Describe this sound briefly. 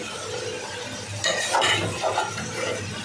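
A metal spatula stirs and scrapes kidney beans frying in masala inside an aluminium pressure cooker.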